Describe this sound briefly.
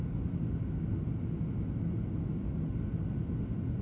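Steady engine and airflow drone heard inside the cabin of a Boeing 737-900ER, a dense low rumble with an even hum and no sudden changes.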